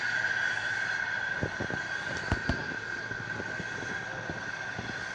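Steady steam hiss with a high whistling tone from the standing RhB G4/5 steam locomotive no. 107, with a few sharp metallic knocks about one and a half to two and a half seconds in.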